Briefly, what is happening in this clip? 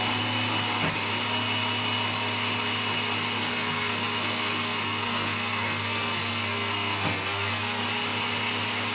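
Cecotec Mambo kitchen robot's motor running at speed 9, its blades chopping raw quince and lemon pieces in the steel jug.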